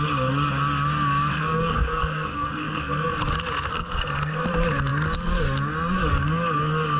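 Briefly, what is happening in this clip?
Onboard sound of a 1979 Arctic Cat Jag 3000 snowmobile's two-stroke engine racing, its pitch rising and falling constantly with the throttle.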